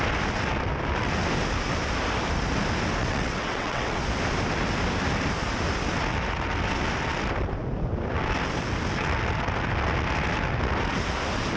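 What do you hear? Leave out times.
Airflow buffeting the camera's microphone as a tandem pair descend under an open parachute canopy.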